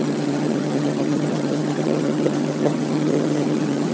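Steady low mechanical hum of room noise, a drone made of a few held tones, with a couple of faint light taps in the middle.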